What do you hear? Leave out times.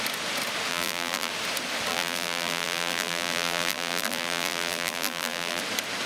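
Hail and heavy rain pelting the street and parked cars: a dense, steady hiss thick with sharp ticks of hailstone impacts.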